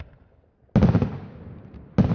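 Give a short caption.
Aerial firework shells bursting in an irregular volley of about two dozen loud bangs, each trailing off in a long echo.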